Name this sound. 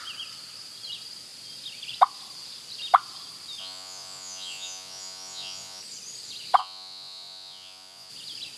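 water drops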